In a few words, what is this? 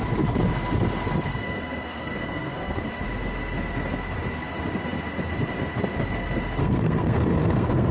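machinery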